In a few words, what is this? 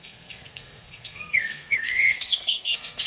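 model steam locomotive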